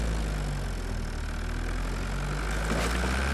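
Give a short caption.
A vehicle motor running with a steady low drone, with several sharp clicks or knocks over it.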